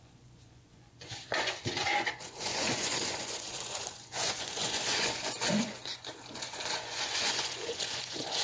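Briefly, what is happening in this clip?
Plastic packaging crinkling and tearing, with scattered handling clicks.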